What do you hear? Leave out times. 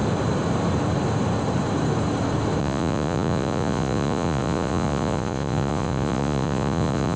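Steady cockpit noise of a Cessna Citation Mustang in flight: the constant rush of its two Pratt & Whitney PW615F turbofans and the slipstream, with a thin, steady high whine over it.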